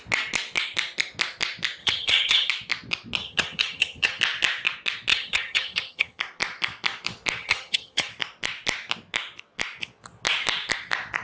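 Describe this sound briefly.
Hair cracking on a head massage.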